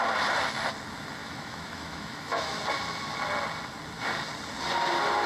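Shortwave radio receiver static with repeating sweeping chirps of CODAR coastal ocean radar interference, which cut out about half a second in. It is then tuned through quieter hiss with a couple of clicks, and a station with several steady held tones comes in about four and a half seconds in.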